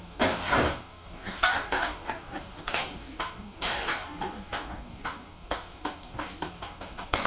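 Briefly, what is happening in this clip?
Ping pong ball struck back and forth with table tennis paddles: an irregular series of sharp clicks.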